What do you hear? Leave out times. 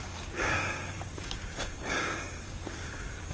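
A person breathing hard, close to the microphone.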